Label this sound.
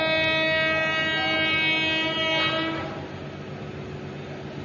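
train horn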